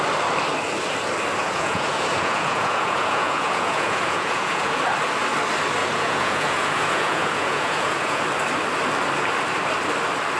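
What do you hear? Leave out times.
Heavy rain pouring down, a steady dense hiss that holds without let-up.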